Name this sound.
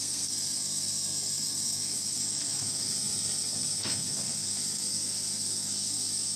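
background hiss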